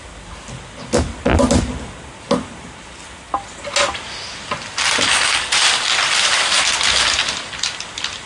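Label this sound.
handling noise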